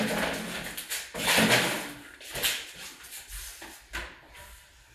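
A plastic stool scraped across the floor in two long pulls, then a few knocks as someone climbs onto it and takes hold of the wardrobe's loft cabinet doors.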